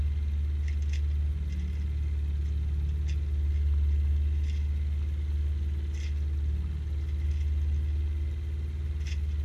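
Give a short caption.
A sailboat's auxiliary motor running steadily as a low rumble.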